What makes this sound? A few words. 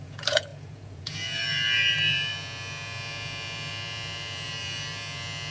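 hair clippers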